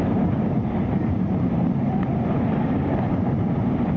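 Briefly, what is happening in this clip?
A steam locomotive and its passenger coaches rolling across a bridge with a steady heavy rumble.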